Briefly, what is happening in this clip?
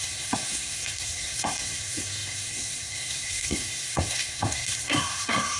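Garlic cloves sizzling in olive oil in a stainless steel frying pan, stirred with a wooden spatula that knocks and scrapes against the pan.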